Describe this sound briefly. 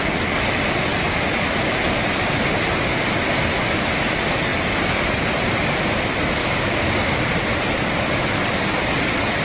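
Muddy floodwater rushing and churning through a river channel in full spate: a steady, loud rush of turbulent water that does not let up.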